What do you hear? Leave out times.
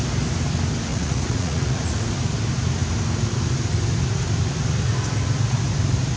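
Steady wind noise on the microphone outdoors, a low rumble over a constant hiss.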